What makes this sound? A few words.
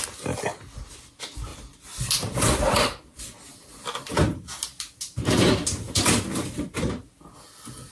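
plastic bag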